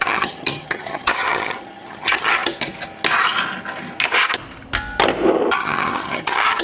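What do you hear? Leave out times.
A fingerboard clacking and rolling on a tabletop and a metal rail: a run of sharp, irregular clacks as the tail pops and the trucks land and grind.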